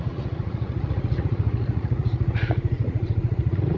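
Small motorcycle engine running at low speed while riding, with a rapid, even pulsing from the engine and exhaust.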